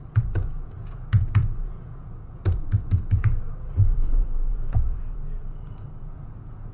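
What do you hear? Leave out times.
Typing on a computer keyboard: irregular runs of keystroke clicks that come in short bursts.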